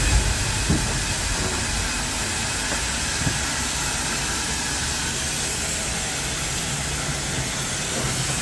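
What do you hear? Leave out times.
A steam locomotive, out of service for the day, hissing loudly as steam vents from low down beside its wheels.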